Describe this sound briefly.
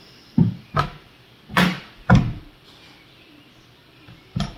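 Irregular clicks and knocks, about ten in all, from small plastic tripod parts being handled and fitted together by hand.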